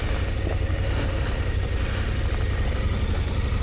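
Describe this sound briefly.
Adventure motorcycle engine running steadily at low revs with an even, fast pulsing rumble, as the bike rolls slowly over dirt.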